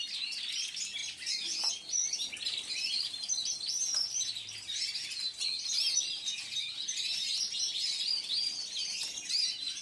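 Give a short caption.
Many caged domestic canaries singing and chirping at once: a dense, unbroken chorus of high, quick trills and twitters.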